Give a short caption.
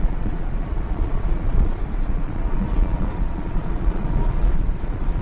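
Local train running at speed, heard from inside the carriage: a steady rumble of wheels on rails and running gear.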